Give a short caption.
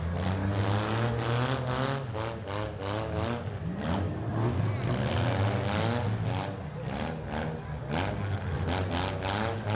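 Six-cylinder demolition derby cars' engines revving up and down hard, with their pitch rising and falling over and over.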